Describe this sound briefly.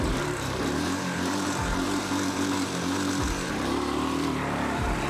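Royal Enfield Bullet's single-cylinder engine running as the motorcycle pulls away and rides off, its note rising and falling several times with the throttle.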